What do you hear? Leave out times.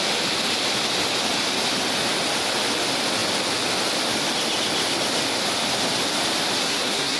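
Muddy rain runoff rushing fast down a narrow channel: a steady, even rush of water.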